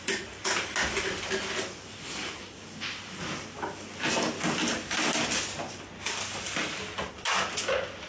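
Scattered clicks, knocks and rustles of hands working inside a plastic RO water purifier, handling its filter housings and tubing, with a few louder bangs around the middle and near the end.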